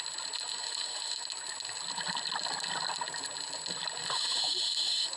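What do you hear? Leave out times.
Underwater sound through an action camera's waterproof housing: a diver's regulator bubbles gushing in bursts over a steady crackle of sharp clicks from the reef.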